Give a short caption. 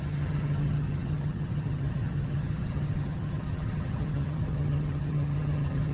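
Square-body GM plow truck's engine idling steadily.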